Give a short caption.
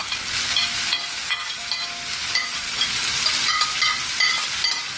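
Diced pancetta and vegetables sizzling in oil in a nonstick frying pan, with a spatula stirring and tossing them and the odd knock or scrape against the pan.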